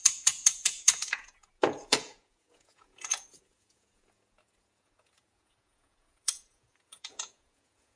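Quick metal-on-metal hammer taps on a quarter-inch socket extension, about four a second, driving a seized wrist pin out of a chainsaw piston. They stop after a second or so, two harder knocks follow about one and a half seconds in, then a few faint clicks.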